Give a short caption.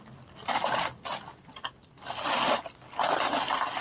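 Plastic packaging crinkling and rustling in irregular bursts as small items are pulled out and unwrapped, with a few sharp clicks.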